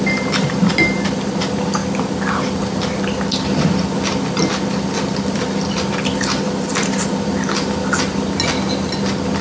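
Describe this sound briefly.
Soft chewing and mouth sounds of someone eating cold beet soup with boiled egg, with light clicks of a spoon against a ceramic bowl.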